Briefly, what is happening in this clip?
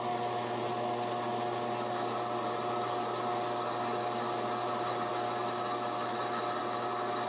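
Metal lathe running under load while a carbide cutter on a hand-fed cone-cutting attachment cuts aluminum round stock: a steady mechanical hum with several steady tones over the hiss of the cut.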